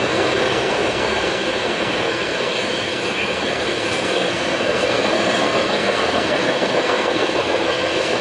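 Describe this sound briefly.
Freight train of coal hopper cars rolling steadily past: the wheels rumble along the rails with a rhythmic clatter.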